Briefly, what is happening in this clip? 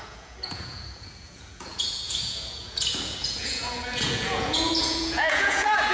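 Basketball bouncing on a hardwood gym floor during play, with players' shouts and voices echoing in the large hall.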